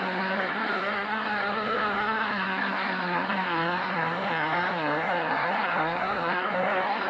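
Pro Stock pulling tractor's turbocharged diesel engine running at full power under load while dragging the weight sled. The engine pitch wavers up and down several times midway, and the engine is throttled back abruptly near the end as the pull finishes.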